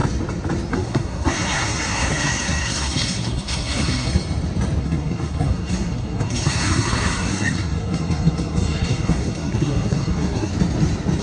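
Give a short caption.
Loaded coal hopper cars of a freight train rolling past: a steady low rumble of steel wheels on rail, with brief high-pitched squeals from the wheels now and then.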